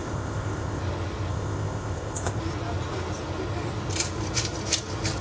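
Pepper grinder being twisted over a cooking pot: a quick run of dry, crackling clicks sets in about four seconds in, over a steady low hum.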